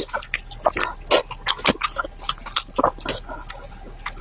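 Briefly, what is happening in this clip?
Close-miked eating sounds from a braised pig's head: wet tearing of the meat by gloved hands and chewing, with many short sharp smacks and clicks.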